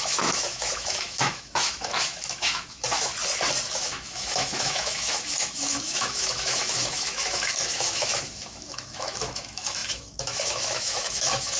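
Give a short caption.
Wire whisk beating a milk sauce in a stainless steel stockpot: rapid rattling and scraping of the wires against the pot, with a sharper clink now and then. The flour-and-butter dough is being whisked into hot milk to make a béchamel.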